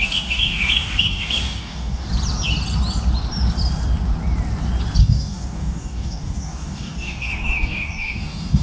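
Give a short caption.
Small birds chirping in runs of short, quick notes.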